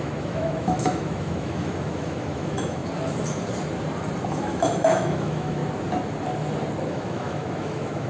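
Small bottles and a glass container clinking and tapping against a glass tabletop as they are handled: a couple of faint taps about half a second in and two sharper clinks with a short ring around four and a half seconds in, over quiet room tone.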